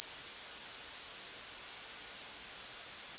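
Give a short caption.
A pure sine-wave test tone at 10,287 Hz, a single high-pitched whistle held at one steady pitch and level, used to test speakers and headphones and to shake water and dust out of a speaker.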